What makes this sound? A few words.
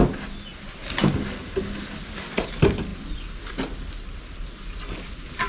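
knocking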